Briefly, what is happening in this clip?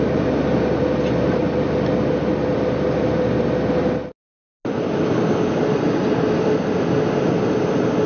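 Airbus A320 cabin noise in cruise.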